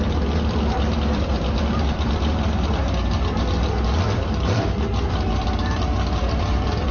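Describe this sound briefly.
Dirt late model race car's V8 engine idling steadily.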